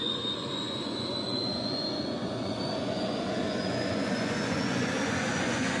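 Model jet turbine in a large radio-controlled SR-71 Blackbird spooling up during its start. A steadily rising whine sits over a rushing noise that slowly grows louder.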